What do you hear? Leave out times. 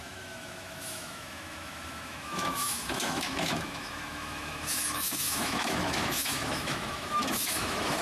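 Automated side-loader garbage truck at work: its engine running and rising and falling in pitch, with hissing air brakes and repeated knocks and clatter as its arm picks up and tips curbside carts.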